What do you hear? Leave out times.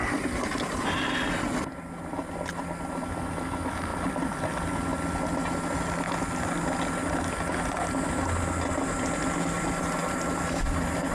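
Hot water poured in a thin stream from a small metal cup into a pour-over coffee dripper, trickling over the grounds.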